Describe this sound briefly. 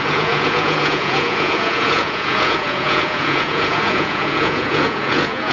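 Large turbocharged engine running at a steady idle.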